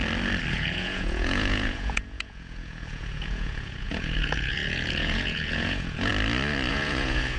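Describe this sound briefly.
KTM single-cylinder four-stroke dirt bike engine heard from the rider's seat, revving up and down hard through the gears.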